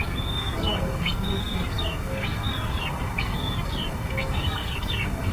workum, het zool: marina, berth h - the city, the country & me: marina
young coot and cuckoo in the distance
the city, the country & me: june 26, 2011